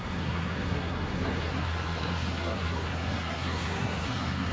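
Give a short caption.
A steady low engine drone with an even wash of wind and open-air noise over it.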